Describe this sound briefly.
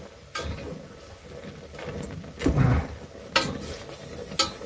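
A spoon stirring bone-in chicken in a pot on the stove.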